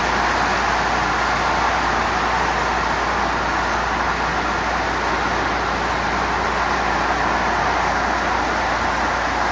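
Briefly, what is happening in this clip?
Marx tinplate toy trains running at a slow constant speed on tinplate track, a steady, unbroken running noise from their motors and wheels.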